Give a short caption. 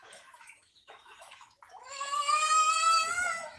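Bare feet splashing and wading through shallow standing rainwater in irregular sloshes.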